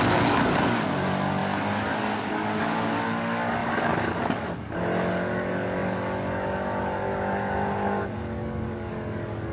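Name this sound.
race car engine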